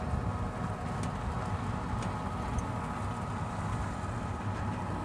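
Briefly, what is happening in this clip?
Battery e-rickshaw (toto) in motion: a steady electric-motor whine over a rumble of road and wind noise.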